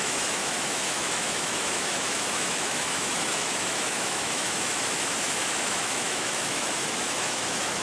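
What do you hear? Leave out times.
Floodwater rushing through an open dam sluice in a steady, loud, unbroken churn of whitewater, the river running high and fast in spring flood.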